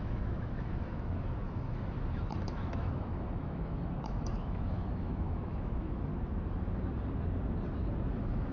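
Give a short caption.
City street traffic noise, a steady hum of passing vehicles.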